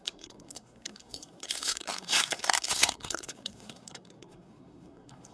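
Foil wrapper of an Upper Deck SPx hockey card pack being torn open and crinkled by hand: scattered small crackles, with a louder run of crinkling from about one and a half to three seconds in.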